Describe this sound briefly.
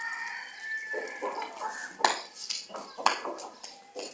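Aseel chickens clucking in short calls while being fed.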